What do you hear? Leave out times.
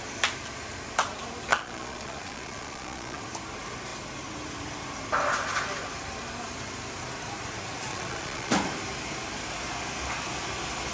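Busy street noise with traffic, broken by scattered sharp clanks and knocks.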